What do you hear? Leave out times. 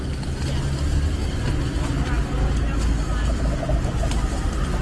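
City street traffic: cars and buses running along the road.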